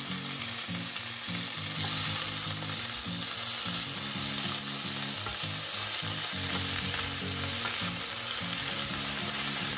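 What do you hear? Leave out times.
Steady sizzling of food frying in hot oil, with some stirring.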